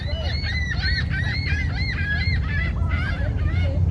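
A flock of gulls calling: many short, high, arching cries, several a second and overlapping one another.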